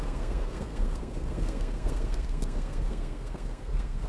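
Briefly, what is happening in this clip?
Off-road truck driving along a dirt trail.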